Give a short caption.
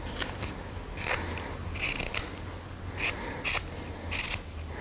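Carving knife slicing thin shavings off the bowl of a wooden spoon: a series of short, faint cuts at an irregular pace.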